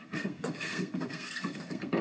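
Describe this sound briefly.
Clear plastic filter housing bowl being handled and twisted onto its cap by hand, plastic rubbing and scraping with several knocks.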